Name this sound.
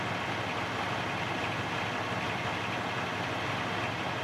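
fire engine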